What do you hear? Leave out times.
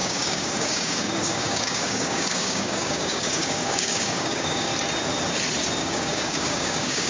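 Automatic corrugated-carton folder-gluer and stitching line running, a steady dense mechanical clatter of rollers, belts and moving parts as cardboard blanks feed through, with a faint steady high tone.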